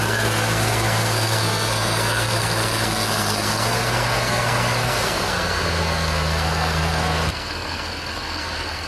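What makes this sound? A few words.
truck engine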